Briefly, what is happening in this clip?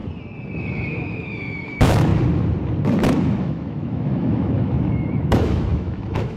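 Aerial firework shells bursting with about six sharp bangs.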